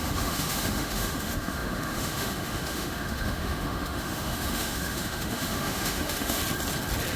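Gas camp stove burners running under a pot of water heating toward a boil: a steady, even hiss.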